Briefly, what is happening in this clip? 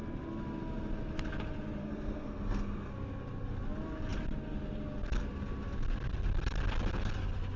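Mercedes-Benz Citaro city bus's diesel engine idling steadily while the bus stands, heard close at the rear.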